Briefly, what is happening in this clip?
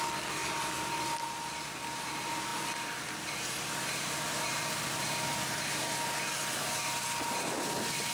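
Freight train of autorack cars rolling past close by.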